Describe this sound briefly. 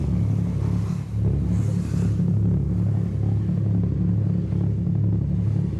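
Ferry's engines running with a steady low drone.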